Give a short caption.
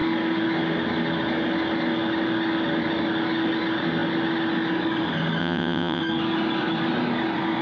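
Two electric guitars played through effects pedals and amplifiers as a loud, dense wall of distorted noise.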